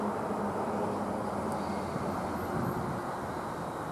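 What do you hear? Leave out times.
Airbus A330 airliner on landing approach with its gear down, its jet engines making a steady rumbling roar.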